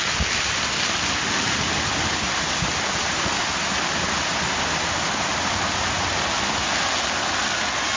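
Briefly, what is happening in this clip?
Splash-pad fountain jets spraying water onto wet concrete.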